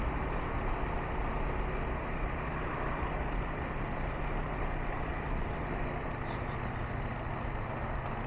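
Steady running noise of a vehicle moving along a paved street: a low even engine hum under road and wind noise.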